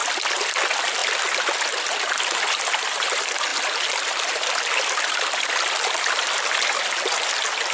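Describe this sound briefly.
Steady trickling and bubbling of water circulating in a small saltwater aquarium.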